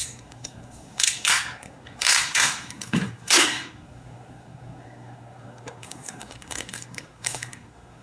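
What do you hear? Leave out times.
Clear packing tape being pulled off the roll in short, loud rips.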